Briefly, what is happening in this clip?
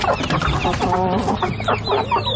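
A flock of backyard chickens clucking and chattering, many short calls overlapping throughout, with a few scattered scuffs and knocks among them.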